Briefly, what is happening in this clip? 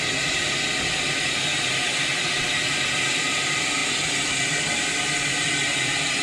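Baldwin steam locomotive standing with steam up: a steady hiss of steam over a low hum.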